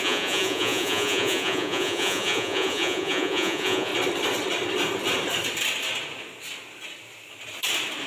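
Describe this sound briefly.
Chain-link (jaali) wire mesh machine running, its forming head spinning wire into a zigzag spiral with a steady mechanical noise.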